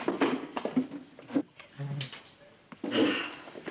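Knocks and clatter of people getting up from a set dinner table and moving away, with short bits of voice among them.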